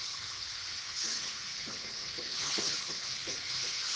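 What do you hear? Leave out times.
Shredded young papaya sizzling in a hot wok with a steady hiss while a wooden spatula stirs it, scraping against the pan in short, repeated strokes.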